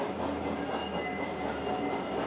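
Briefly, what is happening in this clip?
Maroon passenger coaches of a steam-hauled train rolling past, their wheels clattering over rail joints, with short thin squeals from the wheels now and then.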